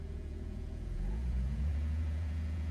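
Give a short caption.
A 1970 Mercedes-Benz 280SL's fuel-injected 2.8-litre straight-six cold-started.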